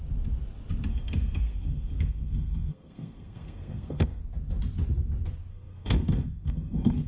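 Clicks, taps and knocks of hands working on a desktop PC case and its parts, over a low rumble that cuts off abruptly about two and a half seconds in. The knocks come thickest near the end.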